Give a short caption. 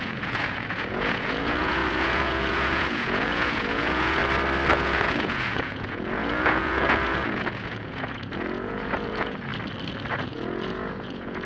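Open 1000 class UTV engine racing hard.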